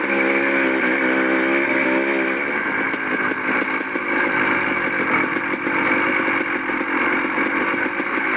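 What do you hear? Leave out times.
Enduro dirt bike engine running at low speed.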